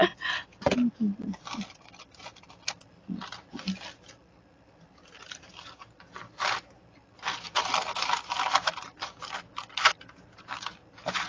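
Paper and cloth being handled and pressed against a cutting mat, giving irregular light taps and rustles, with a longer stretch of rustling from about seven and a half to nine seconds in.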